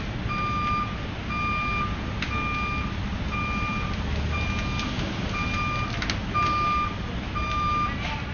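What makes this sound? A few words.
backup alarm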